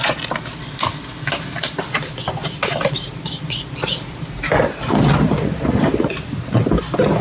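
Pages of a hardcover picture book being turned and smoothed flat by hand: faint paper rustling with scattered light clicks and taps, a little louder about four and a half seconds in.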